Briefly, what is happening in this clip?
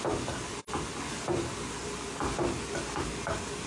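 Wooden chopsticks tossing shrimp and rice noodles in a sauté pan, tapping and scraping against the pan in quick, irregular clicks, over a faint sizzle from the pan on the lit burner.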